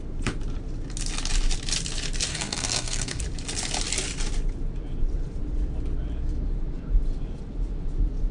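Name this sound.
card pack wrapper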